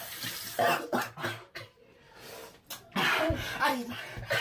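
Coughing and rough, breathy gasping from men whose mouths are burning from hot peppers. After a short lull there is a loud, open-mouthed, breathy cry about three seconds in.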